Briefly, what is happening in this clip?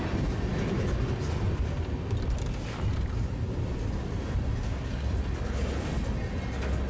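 CSX freight train rolling past: a steady low rumble of the cars, with occasional clicks of wheels over the rail.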